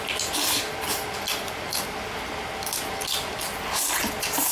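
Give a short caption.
Close-up eating sounds: a cooked chicken leg being torn apart by hand and chewed, with scattered short wet smacks and crackles. A steady faint hum sits underneath.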